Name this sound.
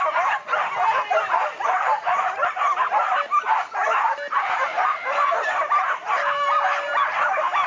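dogs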